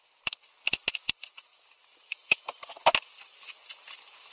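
Kitchen knife knocking on a plastic cutting board as red onion is diced and gathered up: a few sharp taps in the first second and a half and a short cluster about three seconds in. Under them runs a steady hiss, growing slowly louder, of chanterelle mushrooms frying in a pan.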